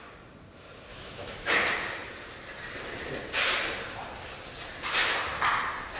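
Four loud, sharp breaths, each bursting in suddenly and fading over about a second, roughly every one and a half seconds.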